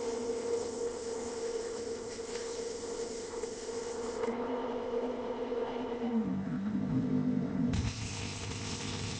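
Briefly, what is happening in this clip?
AC TIG welding arc on an aluminum bike frame: a steady high buzz over a wide hiss.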